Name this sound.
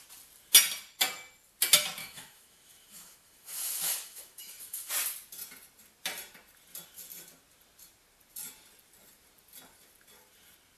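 angle grinder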